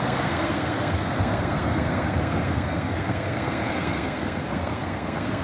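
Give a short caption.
Ocean surf breaking and washing over rocks and a beach, a steady rushing noise mixed with wind buffeting the microphone.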